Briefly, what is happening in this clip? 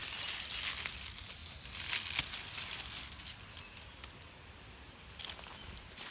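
Spinach leaves rustling and stems snapping as they are picked by hand, with a few sharp snaps.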